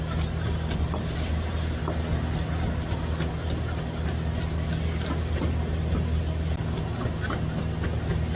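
Kitchen knife chopping dried cranberries on a plastic cutting board: irregular light taps of the blade, roughly two a second, over a steady low hum.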